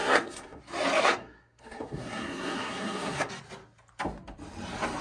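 Pencil scratching along the underside of a plywood deck in about four strokes, the longest near the middle, marking a line along the hatch combing.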